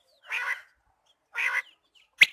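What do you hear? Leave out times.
Quail calling.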